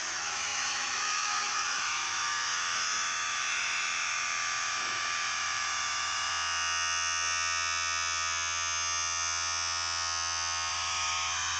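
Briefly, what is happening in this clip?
Vibrating-toothbrush motor buzzing steadily in an aluminium foil tray boat, run off a 9-volt battery; the foil tray carries and adds to the buzz as the motor's vibration drives the boat around.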